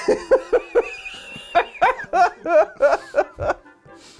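Laughter: a giggling "eh-heh-heh-heh" in quick pitched pulses that breaks off a little before the end.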